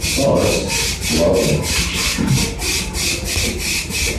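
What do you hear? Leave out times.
Aerosol spray paint cans hissing as old cast iron radiators are spray-painted.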